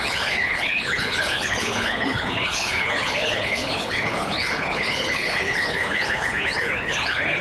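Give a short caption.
White-rumped shamas (murai batu) singing over one another in a dense chorus of whistles and chatter.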